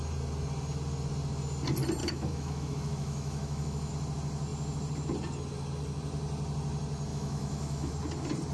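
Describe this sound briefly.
Caterpillar 336D2 excavator's diesel engine running steadily as the boom and bucket are worked, with a faint high whine that wavers in pitch and occasional short knocks.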